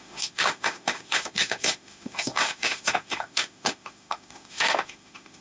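Tarot cards being shuffled by hand: an irregular run of light clicks and snaps of card against card, about three or four a second, with a louder snap about four and a half seconds in.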